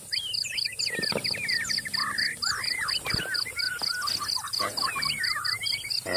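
Wildlife ambience: a high insect chirp pulsing steadily about four times a second, under many short, quick-sweeping animal calls, with a brief harsher cry near the end.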